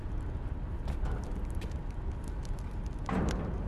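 A door shut firmly with a single loud bang about three seconds in, over a steady low background rumble.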